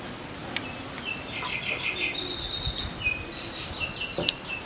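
A small bird chirping: a quick trill of high notes followed by several short whistled chirps. A sharp click is heard near the end.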